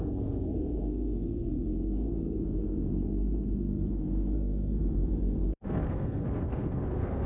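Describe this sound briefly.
Suzuki GSX-R1000R's inline-four engine running under way, its pitch rising and falling as the throttle opens and eases, with wind noise on the microphone.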